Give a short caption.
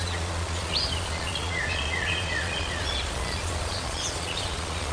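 Wild birds calling over faint outdoor ambience.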